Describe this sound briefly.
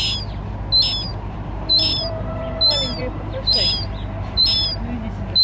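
Immature mew gull (common gull) calling repeatedly.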